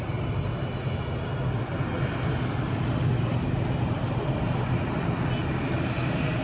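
Distant jet airliner's engines rumbling steadily as it rolls along the runway, with a faint high whine above the rumble.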